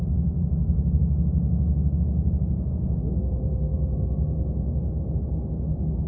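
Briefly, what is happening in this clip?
Bus engine and tyre noise heard from inside the passenger cabin while under way, a steady low rumble.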